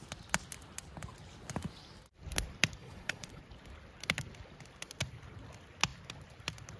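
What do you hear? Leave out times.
Wood campfire in a stone fire ring crackling, with sharp, irregular pops and snaps throughout.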